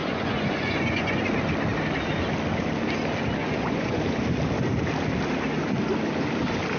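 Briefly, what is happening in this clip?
Steady rush of water and wind from a boat moving over choppy sea, with a low hum under it and occasional calls from a large flock of seabirds.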